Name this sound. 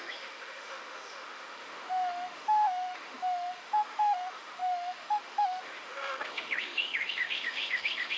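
dove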